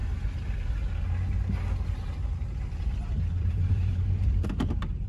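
Off-road SUV's engine running low and steady, heard from inside the cabin while driving slowly on a snowy track. A few quick clicks come about four and a half seconds in.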